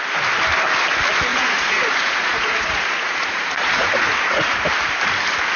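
Audience applauding steadily, fading in just after the start, with faint voices beneath it and one sharp click about three and a half seconds in.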